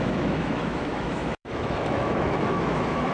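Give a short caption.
Jet airliners climbing out after takeoff with engines at high power: first an Airbus A320, a steady dense jet noise with a faint whine slowly falling in pitch.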